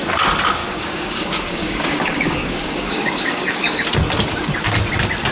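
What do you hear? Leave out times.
Kittens scrambling and tussling on a plastic tarpaulin and a clay roof tile.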